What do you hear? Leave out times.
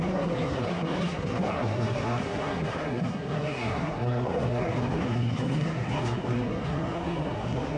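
Container wagons of a long intermodal freight train rolling past at speed: a steady loud rumble of wheels on rail with rhythmic clatter as the bogies cross rail joints.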